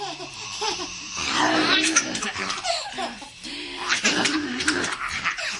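Six-month-old baby laughing in repeated bursts of giggles, loudest about one and a half seconds in and again about three and a half seconds in.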